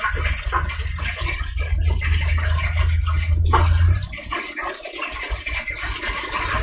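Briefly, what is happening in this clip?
Chicken pieces frying in a lidded electric deep fryer: the hot oil sizzles and crackles steadily.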